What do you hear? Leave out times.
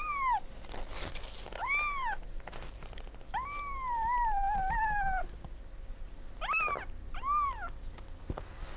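Week-old kittens mewing.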